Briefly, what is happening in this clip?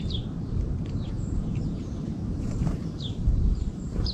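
Small songbirds giving short, sharp chip calls, many times over, while feeding on the ground, over a steady low rumble.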